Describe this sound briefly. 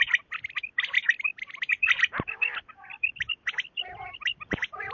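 Female quail (batair) calling: a dense, continuous run of short, high chirps, the kind of call track played to lure quail.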